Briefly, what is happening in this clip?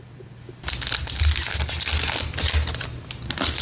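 Foil wrapper of a Magic.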